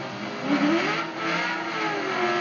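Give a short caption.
Drag race car doing a burnout.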